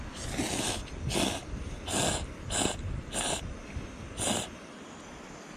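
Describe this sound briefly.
A person slurping instant ramen noodles from a pot: six loud slurps in quick succession.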